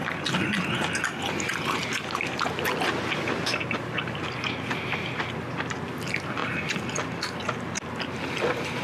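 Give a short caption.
Close-miked chewing of marinated pork galbi: a dense run of small, irregular mouth clicks.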